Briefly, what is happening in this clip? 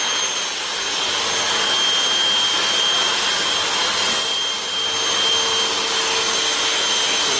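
Hoover WindTunnel upright vacuum cleaner switched on.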